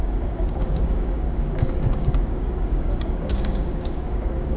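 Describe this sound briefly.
Computer keyboard keys tapped in short irregular runs as a number is typed in, over a faint steady hum.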